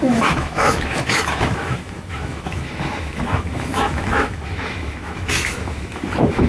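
A Siberian husky and a young shiba inu play-fighting on a bed: scuffling and short breathy dog noises, with a louder flurry just before the end.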